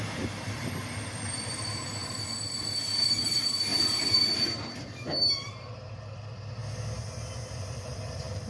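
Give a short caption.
Diesel locomotive hauling a timber freight train, its engine a steady low drone as it draws slowly past.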